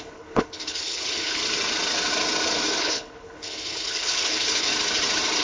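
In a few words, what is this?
wood lathe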